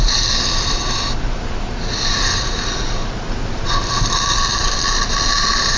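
Soft bristles of an all-over highlight makeup brush brushing across the microphone: three soft hissing strokes, the third longer than the others.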